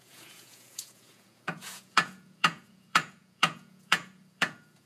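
A rubber mallet strikes the front wheel hub in a steady series of dull blows, about two a second, starting about one and a half seconds in. The blows drive the hub onto the CV axle's splines.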